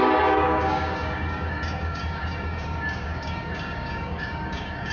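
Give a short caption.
Union Pacific freight locomotive's air horn sounding three blasts.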